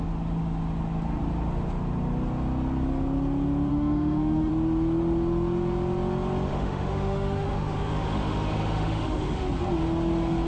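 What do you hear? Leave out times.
2008 Corvette Z06's 7.0-litre LS7 V8 pulling hard under track acceleration, heard from inside the cabin. Its pitch climbs and drops back at each upshift of the manual gearbox.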